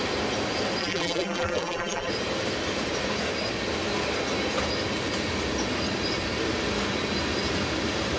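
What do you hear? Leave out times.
Tank cars of a freight train rolling past: a steady rumble of steel wheels on rail, with a thin high wheel squeal and an occasional click.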